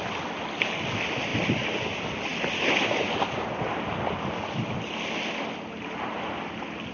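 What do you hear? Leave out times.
Sea surf washing on the shore.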